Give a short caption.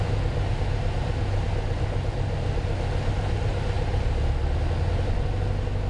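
Piper Archer II's four-cylinder Lycoming engine and propeller droning steadily, heard inside the cabin with wind noise over the airframe.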